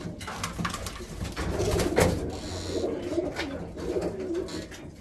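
Domestic pigeons cooing, low and wavering, with a few light clicks.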